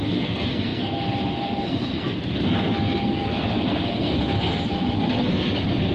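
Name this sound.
freight train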